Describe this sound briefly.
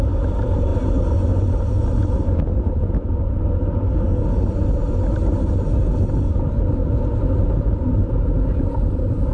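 Steady wind rush and low rumble buffeting the microphone of a camera riding along on a road bike at race speed.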